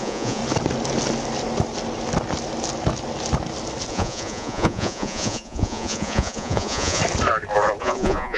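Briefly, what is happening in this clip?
Steady wind noise and rubbing crackle on a trooper's body microphone.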